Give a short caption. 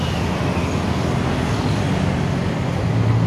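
Street traffic.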